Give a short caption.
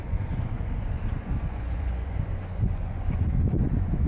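Onboard sound of a remote-control 4x4 car driving over a bumpy dirt track: wind buffeting the microphone, with irregular jolts and rattles as the car hits bumps and loose dirt.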